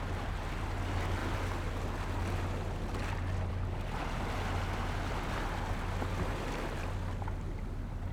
清水村, Nangan Township - Tide
Wetlands, Tide
Zoom H6 +Rode NT4
福建省, Mainland - Taiwan Border, 14 October 2014, ~10:00